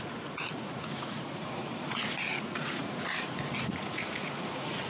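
A few faint, short noises from a Boston Terrier puppy over a quiet, steady background.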